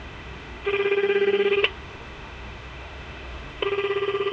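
Telephone ringback tone of an outgoing call, the sign that the line at the other end is ringing. It sounds as two one-second buzzing tones about three seconds apart, the fluttering low-pitched ring pattern of the Japanese network.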